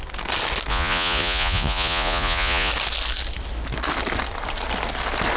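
Thin plastic wrapping crinkling and crackling continuously as wrapped bottles are handled and rummaged through in a cardboard box.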